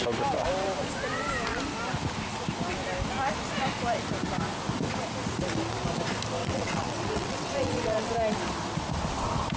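Hoofbeats of a horse cantering on grass turf: an uneven run of dull thuds, with faint voices in the background.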